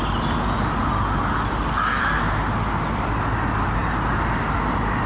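Steady outdoor background hiss, with one short bird call about two seconds in.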